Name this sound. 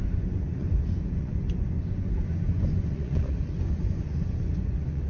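car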